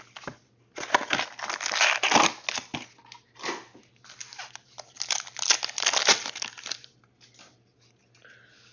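Plastic shrink wrap crinkling and tearing in bursts as it is stripped off a sealed box of trading cards, then a card pack's wrapper being torn open about halfway through.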